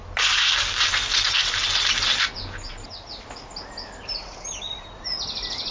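A loud, even rushing noise lasting about two seconds near the start, then small birds chirping, with a short rapid trill near the end.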